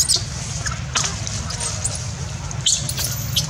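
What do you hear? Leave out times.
Baby macaque giving repeated short, high-pitched squeaks in irregular bunches, over a steady low hum.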